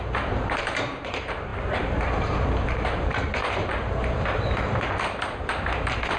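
Air hockey puck clacking off the mallets and the table's rails in a fast rally: sharp, irregular clicks and knocks, several a second.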